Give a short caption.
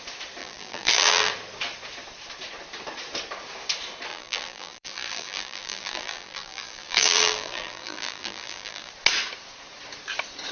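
PCP air rifle firing three sharp shots.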